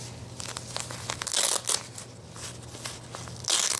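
Velcro fastener tabs on a small fabric dog diaper being peeled open, giving two short tearing rasps, one about one and a half seconds in and one near the end, with soft fabric rustling between them.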